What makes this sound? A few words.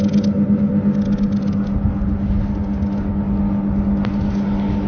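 knife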